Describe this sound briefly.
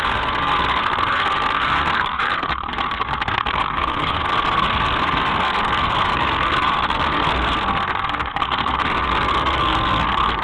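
Loud, steady noise of a Specialized S-Works hardtail mountain bike descending a loose, stony track: tyres rolling over stones with wind on the bike-mounted microphone.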